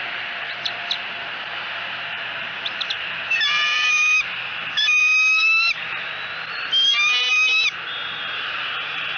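Three loud, pitched bird calls at a bald eagle nest, each about a second long, coming about three, five and seven seconds in, over a steady outdoor hiss.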